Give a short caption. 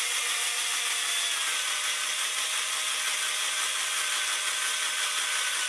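Cordless drill-driver running steadily with a whine, its 2 mm bit boring through a plastic carp feeder's lead-weighted base.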